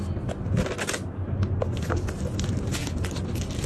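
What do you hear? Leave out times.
Plastic shrink-wrap being torn and peeled off a phone box, crinkling and crackling, with short clicks of handling. A few dull knocks of the cardboard box against the tabletop.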